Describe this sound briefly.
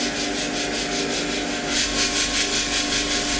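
Airbrush hissing as it sprays paint, the hiss swelling and easing as the trigger is worked, over a steady hum.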